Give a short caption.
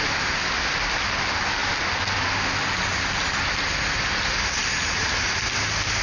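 A steady, even hiss with a few faint clicks and taps.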